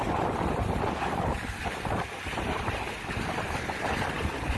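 Wind rushing and buffeting over the microphone while skiing downhill, mixed with the hiss and scrape of skis sliding on groomed snow.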